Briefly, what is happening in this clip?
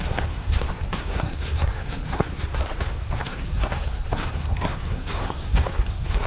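Footsteps of two people walking on a sandy, gravelly park path, a steady run of crunching steps, over a low rumble on the microphone.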